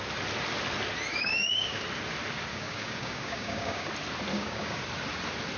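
Steady hiss of sea waves washing on a rocky shore, with one short rising whistle-like call about one and a half seconds in. The last acoustic guitar note dies away at the very start.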